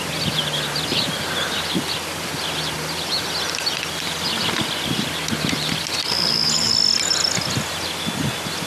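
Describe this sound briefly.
Birds singing in the background, many short high chirps and trills, with a faint low hum beneath. A few sharp clicks or knocks stand out.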